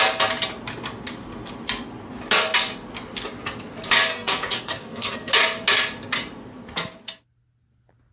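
Steel lid clamps of a resin pressure pot being swung into place and tightened by hand: clusters of sharp metallic clanks and clicks with a little ringing. They stop about seven seconds in.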